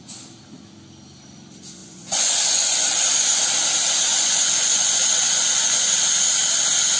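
An EMU local train rumbles slowly into the platform and comes to a stand. About two seconds in, a loud, steady hiss of air from the train starts suddenly and holds.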